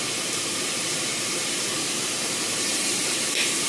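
Chopped onion and garlic frying in olive oil in a saucepan, a quiet steady sizzle. A faint click about half a second in and a single sharp click about three and a half seconds in.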